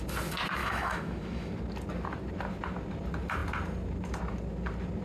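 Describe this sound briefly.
Dog working a hard-plastic treat puzzle toy: irregular clicks and clatters as its nose flips the plastic lids open and shut and pushes the board around while it hunts for treats.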